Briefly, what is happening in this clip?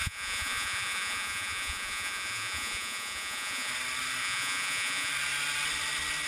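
Kid kart's small engine running hard, heard close from a camera mounted on the kart; its pitch drops and climbs back several times as the throttle comes off and on through the corners, with low buffeting rumble at some of the dips.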